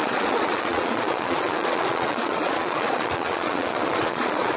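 River water rushing steadily over rocks, a loud, even rush.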